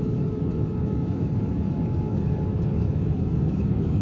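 Airliner cabin noise in flight: a steady, even noise of engines and airflow with a faint steady hum over it.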